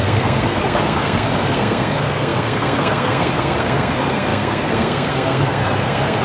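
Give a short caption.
Rushing white water of shallow river rapids pouring over rocks, a steady even noise.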